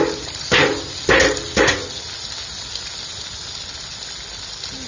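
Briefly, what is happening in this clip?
Pieces of steamed egg hit the hot oil in a steel kadai.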